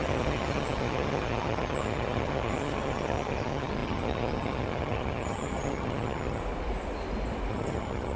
Maintenon, France - Quiet forest
Very quiet ambiance in a forest during a cold winter morning and two trains crossing.
24 December 2016, 09:57